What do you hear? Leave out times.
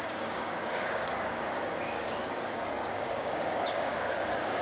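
Small songbirds giving scattered short high chirps.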